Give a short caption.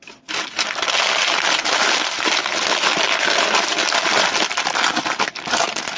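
Clear plastic bag full of small baggies of diamond-painting drills being handled, with continuous crinkling and rustling of plastic.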